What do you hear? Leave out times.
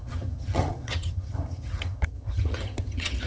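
Close handling noise.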